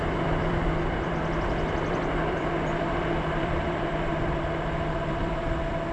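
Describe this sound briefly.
Lyric Graffiti e-bike riding at speed: a steady motor whine over wind buffeting the microphone and tyre noise.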